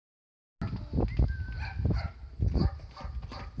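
Horse's hooves thudding on grass and earth in irregular heavy beats, starting just under a second in.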